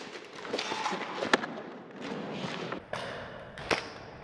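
Scattered sharp knocks over shuffling handling noise, the loudest about one and a half seconds in and again near four seconds in. A low rumble comes in from about three seconds.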